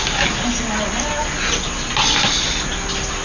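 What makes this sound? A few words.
spoon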